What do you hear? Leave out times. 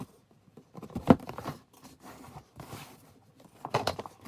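Small plastic bottles and items set down and handled, giving scattered clicks and taps.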